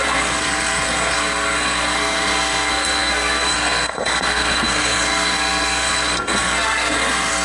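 Steady electrical mains hum with a buzzy stack of overtones, unchanging throughout. A faint, distant voice comes and goes underneath it a few times.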